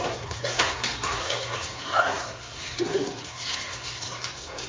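Alaskan Malamute whining in several short calls that rise and fall in pitch.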